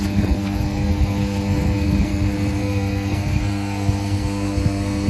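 A steady mechanical hum made of several constant tones, with low rumbling noise, like wind buffeting the microphone, underneath.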